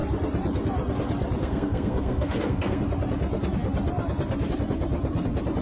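Tuned car engine revved hard and held high, the level fluttering fast, with two sharp exhaust pops about two and a half seconds in; the exhaust is backfiring with flames.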